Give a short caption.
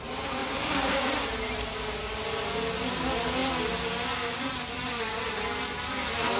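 DJI Mini 3 Pro drone's propellers buzzing as it comes down to land, the pitch wavering as the motors adjust.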